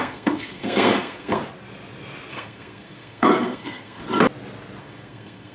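Clatter of a wooden cake board and a plastic cake carrier base being handled and set down on a worktop: a few light knocks and a scrape in the first two seconds, then two sharp knocks about a second apart.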